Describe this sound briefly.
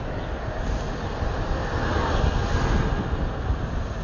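Steady low road noise from a Onewheel XR rolling over city asphalt, tyre and wind noise mixed with street traffic.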